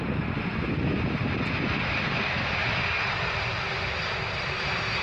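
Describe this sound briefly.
Boeing 747-400 freighter's four jet engines on the landing roll.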